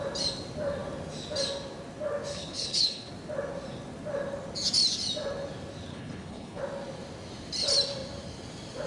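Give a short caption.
Animals calling.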